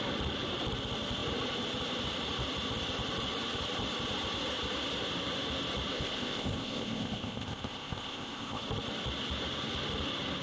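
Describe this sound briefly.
Suzuki SV650's V-twin engine rising and falling in pitch as the motorcycle is ridden through bends, under loud steady wind noise on the camera microphone.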